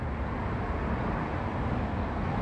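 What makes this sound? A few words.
traffic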